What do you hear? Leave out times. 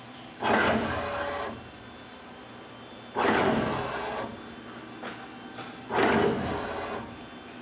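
Servo-driven flying shear press cycling automatically, cutting vinyl with a crop die.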